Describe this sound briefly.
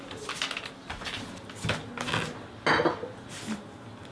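Metal trekking poles clinking and knocking against each other as they are handled: a scatter of light metallic clicks.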